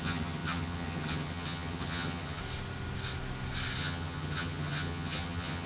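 Small paintbrush stroking acrylic paint onto smooth hot-press watercolor paper: faint short scratchy strokes, two or three a second, with one longer stroke about three and a half seconds in.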